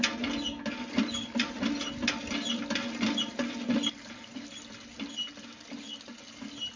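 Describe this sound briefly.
Miniature DIY hand pump being worked, its small metal handle clicking and squeaking, with water splashing from its plastic tube into a little clay channel.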